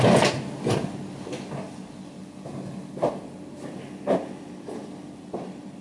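A person getting up from a wooden chair at a table, a short loud bump and shuffle at the start, followed by a few faint, scattered knocks as he moves about the room. A faint steady hum runs underneath.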